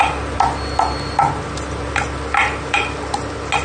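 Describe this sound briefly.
A metal pestle pounding garlic cloves in a steel bowl.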